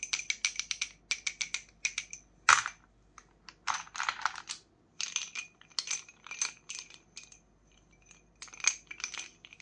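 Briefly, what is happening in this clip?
Sticks of chalk clicking and clattering against each other and the plate as they are handled and lined up, in repeated bursts of light clicks with a faint ringing.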